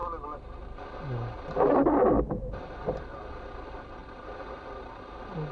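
Far-end voice of a phone call played over the car's speakers, thin and muffled, with a loud outburst about one and a half seconds in.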